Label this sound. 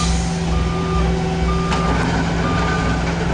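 backup alarm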